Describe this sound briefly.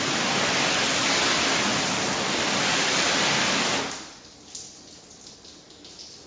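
Water spray from a garden hose nozzle hissing onto a car's hood, steady.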